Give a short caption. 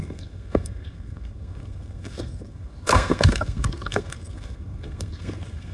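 Splitting axe chopping black locust firewood rounds on a chopping block.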